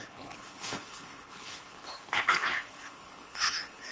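A baby giving small, breathy coughs on cue: two close together a little over two seconds in, and another short one near the end.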